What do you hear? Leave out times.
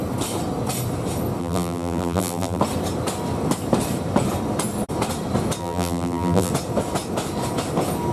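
Narrow-gauge Alishan Forest Railway train running, heard from aboard: a steady rumble of wheels on rail with frequent rail clicks.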